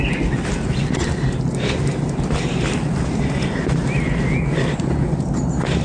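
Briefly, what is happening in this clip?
Footsteps on rock and grass, scattered irregular steps and scuffs over a steady low background noise.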